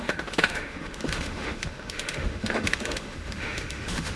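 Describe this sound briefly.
Giant Trance X 29 mountain bike riding down a dirt trail: tyres rumbling steadily over the ground, with irregular rattles and clicks from the bike over rough terrain.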